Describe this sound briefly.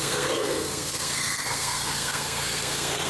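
Handheld car-drying blower running steadily: a loud rush of air over a constant motor hum as it blows water off the paint.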